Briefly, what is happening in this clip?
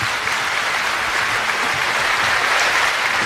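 Concert audience applauding: dense clapping that breaks out all at once and holds steady.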